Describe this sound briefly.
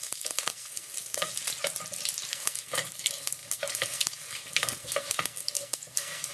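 Tadka of mustard seeds, cumin, dry red chillies and fresh curry leaves sizzling and crackling in hot ghee and oil in a kadai, stirred with a silicone spatula.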